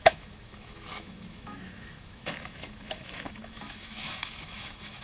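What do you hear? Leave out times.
A camping cook set of mess tins being handled and unpacked from its small bag.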